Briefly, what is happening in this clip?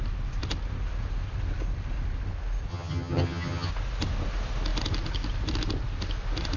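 Wind buffeting a bike-mounted GoPro microphone as a steady low rumble, with irregular light rattling clicks from the bicycle rolling over brick paving.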